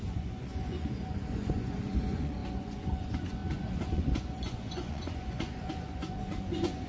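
Electric commuter train running on the rails: a steady low rumble with a faint constant tone, and a run of sharp clicks and knocks in the later part.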